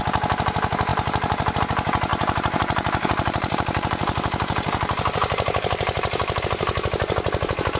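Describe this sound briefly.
Single-cylinder diesel engine of a farm irrigation pump set running steadily, with a rapid, even chugging from its exhaust. Water rushes from the pump's outlet beneath it.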